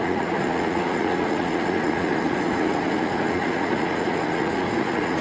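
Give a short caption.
High-speed hydraulic thread rolling machine running, its grooved roll dies turning as they roll threads onto a steel bar. The noise is loud, dense and steady.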